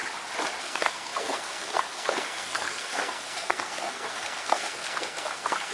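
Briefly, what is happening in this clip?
Horses' hooves splashing through a shallow river: a steady run of irregular sloshing splashes over the sound of flowing water.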